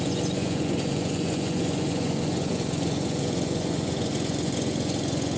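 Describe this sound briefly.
A small engine running steadily.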